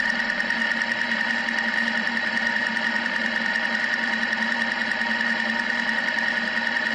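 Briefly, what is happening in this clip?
Sport motorcycle engine idling steadily, heard close from a camera mounted on the bike.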